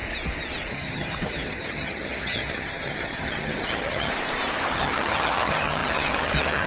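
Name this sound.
stream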